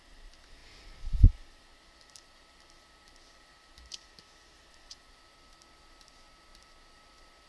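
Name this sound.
computer mouse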